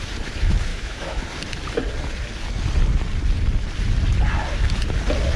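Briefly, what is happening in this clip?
Mountain-bike tyres rolling over dry fallen leaves on a forest trail.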